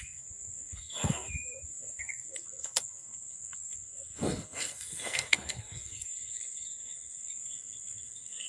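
Steady high-pitched insect drone, with a few brief splashy knocks about one and four seconds in.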